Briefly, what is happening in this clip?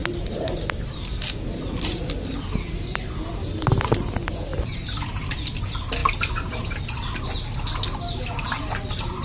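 Small taro corms being peeled and cut against a bonti blade, with scraping and scattered sharp clicks and knocks.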